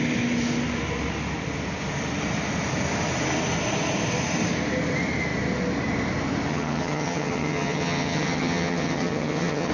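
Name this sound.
truck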